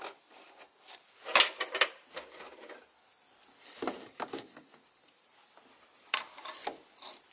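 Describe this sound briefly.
Irregular clinks, knocks and scrapes of metal parts being handled as a timing-belt idler pulley and its bolt are fitted onto the engine, in scattered clusters with short pauses between them.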